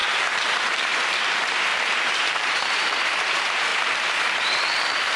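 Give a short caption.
A large audience applauding: a long, steady round of clapping.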